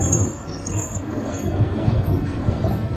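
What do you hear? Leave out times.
A bus overtaking close alongside the bicycle.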